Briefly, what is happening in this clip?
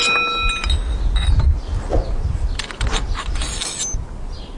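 Metal tubes and saw blades of a takedown bow saw being handled and fitted together: light clicks, clinks and rattles.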